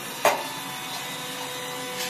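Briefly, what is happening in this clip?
Metal clanking.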